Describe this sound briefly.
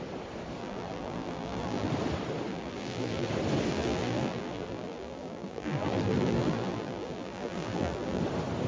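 Wind buffeting the microphone over choppy open ocean, with waves washing.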